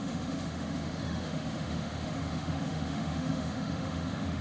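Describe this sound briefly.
Yanmar YH850 crawler combine harvester's diesel engine and threshing machinery running steadily while harvesting rice.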